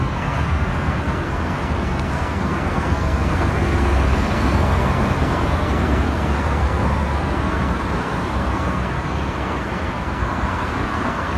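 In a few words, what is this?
aircraft engine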